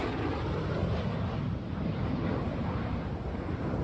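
Wind buffeting the microphone over beach surf: a loud, gusting low rumble with a hiss above it and no distinct tones.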